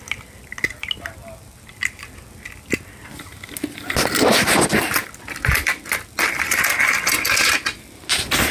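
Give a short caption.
Plastic toy car and playset pieces being handled, a run of irregular sharp clicks and clatters with short busier stretches.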